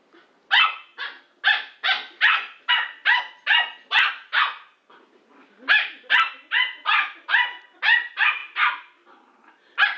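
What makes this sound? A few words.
dog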